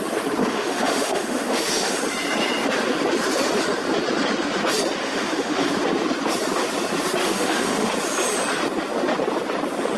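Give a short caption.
Railway carriage running along the line: a steady rumble with the wheels clattering over the rail joints.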